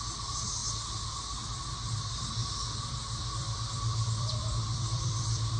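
Steady high-pitched insect chorus over a low steady hum.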